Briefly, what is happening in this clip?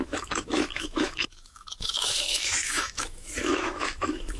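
A person eating close to the microphone: chewing with many quick, crunchy bites, in an irregular stream with a couple of short pauses.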